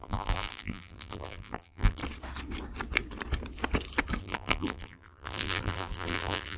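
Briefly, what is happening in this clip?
Close-miked chewing and crunching of chocolate-topped donuts, a dense run of small crisp clicks.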